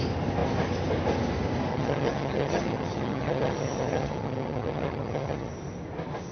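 Electric commuter train running along the track, its wheels clattering over the rails, with brief high wheel squeals in the second half as it fades away.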